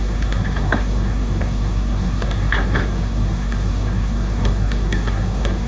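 Computer mouse clicks, the loudest a close pair about three seconds in, with a few fainter ticks later, over a steady low electrical hum.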